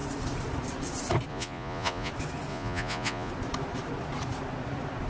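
Sharp plastic clicks and taps from hands handling a small mini portable cooler, over a steady hum and hiss. The loudest click comes about half a second in, and a few more follow over the next two seconds.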